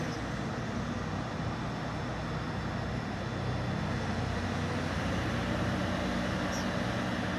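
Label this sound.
crane engine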